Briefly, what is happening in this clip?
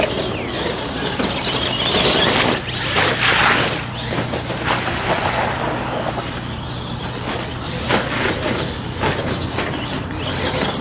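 R/C mega truck running flat out on a dirt track: its motor and gears whirring while the tyres churn and throw dirt and gravel with a crackling hiss.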